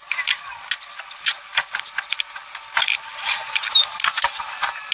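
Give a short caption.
Scattered light clicks, taps and scrapes of plastic and metal as a two-cell lithium-ion battery pack is worked out of its plastic casing and its black wrapping cut away with a utility knife.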